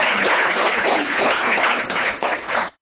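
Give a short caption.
Audience applauding.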